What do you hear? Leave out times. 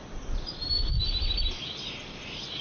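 Small songbirds chirping and twittering in short runs, with a thin high whistle now and then.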